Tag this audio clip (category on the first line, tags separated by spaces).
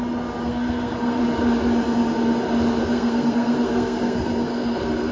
Sound effects > Vehicles
tram Tampere vehicle